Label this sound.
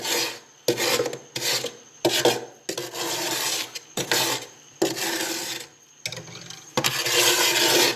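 frost scraping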